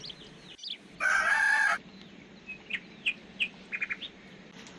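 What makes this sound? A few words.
rooster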